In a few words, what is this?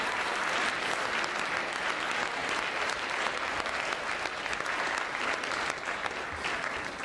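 applause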